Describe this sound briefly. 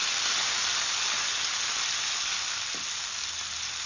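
Frozen chopped spring onions sizzling in hot oil in a wok.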